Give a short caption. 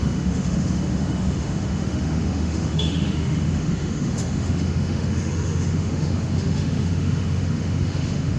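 Steady low rumble of outdoor background noise.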